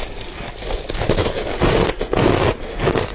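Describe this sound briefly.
Close-up crunching of frozen shaved ice coated in matcha and milk powder being bitten and chewed.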